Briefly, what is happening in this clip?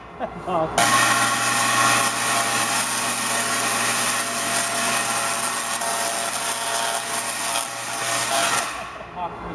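Large Tesla coil firing, its arcs making a loud, harsh, steady buzz.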